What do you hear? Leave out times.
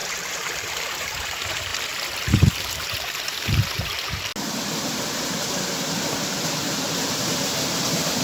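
Small forest stream running over mossy rocks and little cascades, a steady rushing and trickling of water.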